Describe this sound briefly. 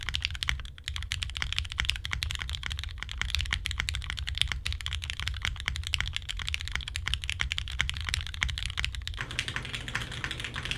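Continuous fast typing on a wilba.tech Salvation mechanical keyboard with lubed Cherry MX Black Clear Top linear switches, a carbon fiber plate in a leaf-spring tray mount, and GMK keycaps.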